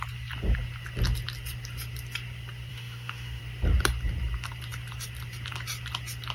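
Domestic cat eating from a dish, with a run of small wet clicks and crunches of chewing and licking. A few dull thumps stand out, the loudest about three and a half seconds in.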